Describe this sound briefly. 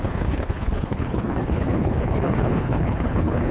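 Wind buffeting the microphone of a camera mounted low on the outside of a moving car, over the rumble of the tyres on the road. It is a loud, gusty rumble with no steady tone.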